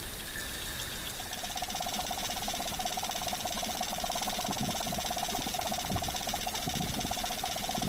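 Mechanical whine with very fast ticking, heard underwater, starting about a second in. A few dull low thumps come in the second half.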